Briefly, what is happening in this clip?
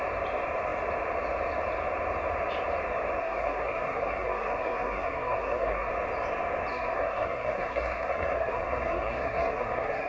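Steady band-limited hiss of SSB receiver noise from an Icom IC-910H on 432 MHz, the background noise in which the weak moonbounce (EME) signal is being received and decoded by the computer.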